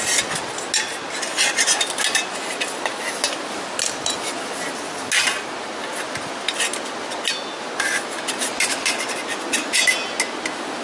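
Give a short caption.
Stainless-steel gasifier wood stove parts clinking and scraping against each other as they are handled and fitted together, in many short, irregular metallic knocks, some with a brief ring.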